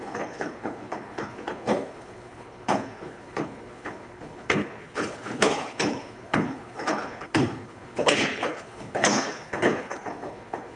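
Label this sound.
hammer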